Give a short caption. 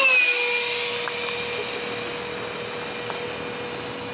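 Electric ducted fan of an RC Mirage 2000 jet making a low pass.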